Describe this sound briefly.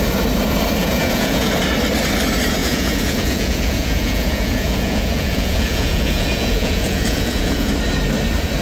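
Mixed freight train cars rolling past: a steady, loud rumble of steel wheels on rail.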